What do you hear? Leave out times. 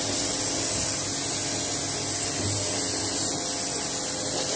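Pressure washer running.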